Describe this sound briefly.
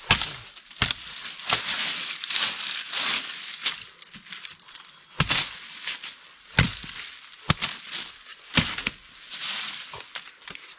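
A curved machete-type blade chopping into small branches and saplings, with twigs cracking and leafy brush rustling.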